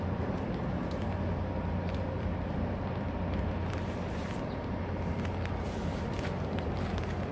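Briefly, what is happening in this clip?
Low, steady drone of a 1,440-TEU container feeder ship's engines as it moves slowly past across the water, with a gently pulsing hum under a wash of harbour noise.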